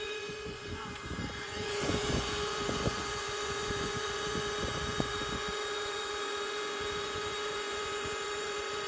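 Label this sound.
car vacuum cleaner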